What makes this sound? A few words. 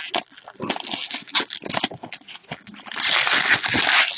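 card pack wrapper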